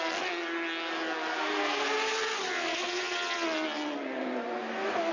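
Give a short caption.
Several 1000cc four-stroke superbikes racing past one after another, engines revving hard and dropping through gear changes. Their pitch slides up and down as they pass, with no break in the sound.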